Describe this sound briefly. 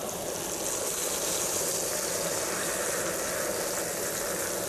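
Small cubes of fish sizzling steadily in a frying pan of hot beef tallow.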